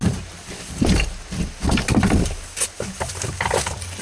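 Footsteps crunching through dry leaf litter and scuffing over loose rock slabs, in an irregular run of steps.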